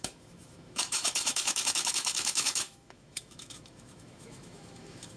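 Hand-operated metal flour sifter working over a bowl: a fast run of rasping clicks, about ten a second, lasting about two seconds from about a second in, then a single click in a quieter stretch.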